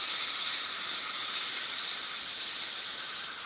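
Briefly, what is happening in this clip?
Wooden volcano board scraping and sliding over loose volcanic gravel. It starts as stop-start bursts of hissing scrape.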